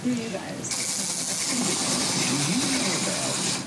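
Flip-dot display's magnetic dots flipping over in rapid succession as the display cycles, heard as a steady high hiss. It starts abruptly about half a second in and cuts off just before the end.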